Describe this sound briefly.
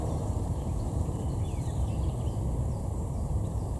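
Steady low outdoor rumble with faint, scattered chirps of distant small birds.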